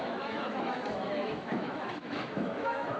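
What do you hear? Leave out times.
Many people talking at once, a steady hum of overlapping crowd chatter with no single voice standing out.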